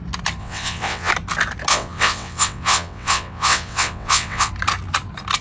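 Sharp plastic clicks, about three or four a second at an uneven pace, as the jointed legs and body of a vintage AT-ST (Scout Walker) toy are worked by hand.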